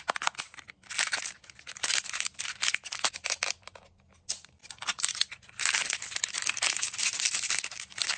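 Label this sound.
plastic wrapper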